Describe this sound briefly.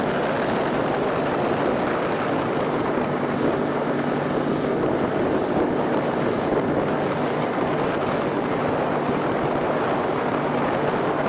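Small motorboat's engine running steadily at cruising speed, a constant drone under a rushing noise, with wind buffeting the microphone.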